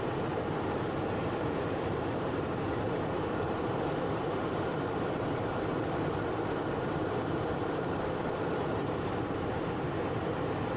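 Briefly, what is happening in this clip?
Steady cockpit noise of a Cessna Citation Encore on final approach in landing configuration: the airflow rush and hum of its twin turbofan engines, with a faint steady high whine.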